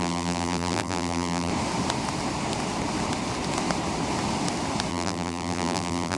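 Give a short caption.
A waterfall and whitewater rapids rushing steadily.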